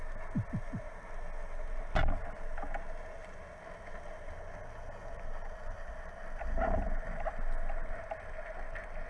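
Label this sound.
speargun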